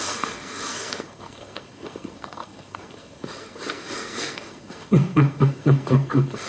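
Mouth noises of a man chewing a mouthful of calzone, then a short run of about five chuckles a little past halfway.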